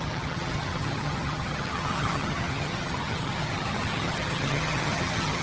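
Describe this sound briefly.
Busy city road traffic: cars, vans and buses passing in a steady wash of engine and tyre noise.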